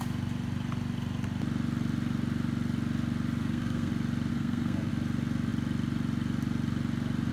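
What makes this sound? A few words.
engine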